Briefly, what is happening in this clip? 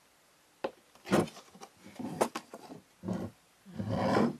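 Wooden board base of a craft piece handled and moved on a tabletop.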